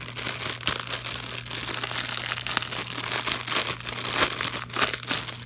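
Clear plastic bag crinkling as it is handled, a dense run of small crackles that goes on throughout.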